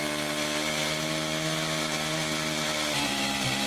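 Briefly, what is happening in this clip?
Makita two-stroke gasoline chainsaw running steadily.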